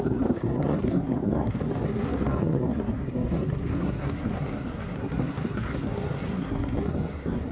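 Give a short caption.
Wind rushing over the microphone of a camera carried by a skier going downhill, a loud, steady low rumble, mixed with the sound of skis sliding over packed snow.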